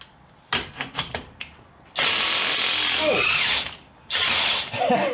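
DeWalt cordless impact wrench hammering on a tight front axle hub nut: a few light clicks, then a steady burst of about two seconds and a shorter second burst as the nut breaks loose.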